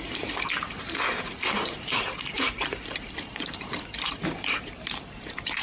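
A person chewing a soft, fatty piece of red-braised pork belly with the mouth closed: a steady run of short wet smacks and clicks.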